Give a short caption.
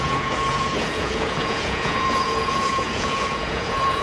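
Passenger train hauled by a Baldwin 2-8-2 steam locomotive rolling past, its wheels squealing on the rails in long, wavering high tones that fade and return, over a steady rumble of the train.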